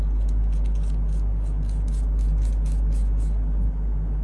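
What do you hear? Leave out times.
Small metal parts of a ligature and its booster clicking and scraping in the fingers as they are handled and fitted together, in scattered clusters of tiny clicks. A steady low hum runs underneath.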